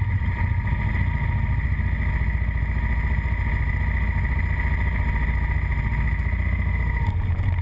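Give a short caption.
Suzuki SV650's 90-degree V-twin engine running at low revs as the motorcycle rolls slowly, heard from an onboard camera.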